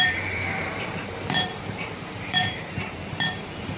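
Glass mixing bowl clinking four times, each a sharp tap with a short ring, as the hand mixing dry gram flour and rice flour in it knocks against the glass; the tap about two and a half seconds in is the loudest.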